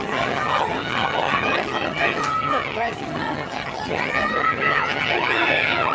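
Many high voices shouting and calling over one another at a soccer match, with no clear words: players and spectators yelling during open play.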